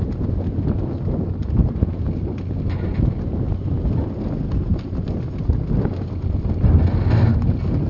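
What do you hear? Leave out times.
Wind buffeting a GoPro camera's microphone.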